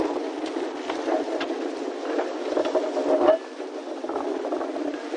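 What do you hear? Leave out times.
Sugar-cane lori wagons of a field train rolling past, a steady rolling rattle with scattered sharp knocks and clanks.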